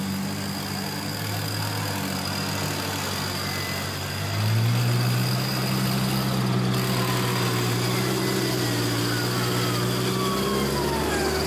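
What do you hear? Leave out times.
Off-road 4x4's engine running steadily.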